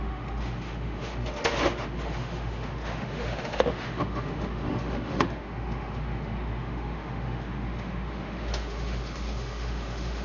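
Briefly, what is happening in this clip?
Eggs frying in a covered skillet: a steady sizzle with scattered sharp pops, over a low steady hum.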